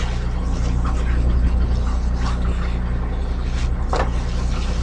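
Wet cloth rubbing over a stovetop in irregular wiping strokes, one firmer stroke about four seconds in, over a steady low hum.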